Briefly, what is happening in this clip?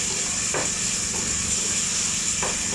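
Sliced onions and garlic sizzling steadily as they sauté in oil in a metal pan, the first stage of a ginisa.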